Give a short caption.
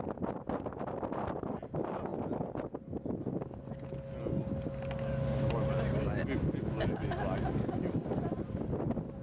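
A passenger boat's engine drones steadily while under way, mixed with wind buffeting the microphone.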